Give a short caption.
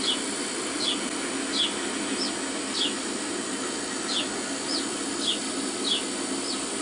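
Sparrows chirping from a bird video playing on a TV.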